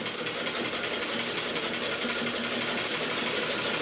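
Hand-cranked Standard Manufacturing Company sewing machine, a Singer 15K clone, stitching through denim: an even mechanical clatter at about five stitches a second, growing louder as it gets going.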